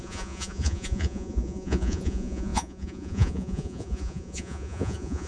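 A boat's motor running with a steady low rumble and hum, with scattered small clicks and ticks over it.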